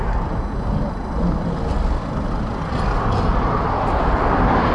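Street traffic noise: a passing motor vehicle, growing louder in the second half.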